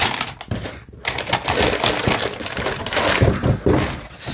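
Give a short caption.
Tissue paper in a shoe box crinkling and rustling as it is folded back and the shoe is lifted out.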